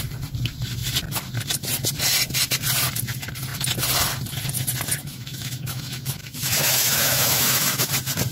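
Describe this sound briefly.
Dried cleaning-powder paste being crushed and crumbled by a gloved hand: scattered small crackles and crunches.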